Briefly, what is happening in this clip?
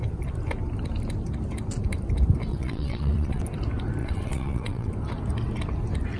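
A cat lapping water from a plastic tray: a quick, irregular run of small wet clicks, with a low rumble underneath.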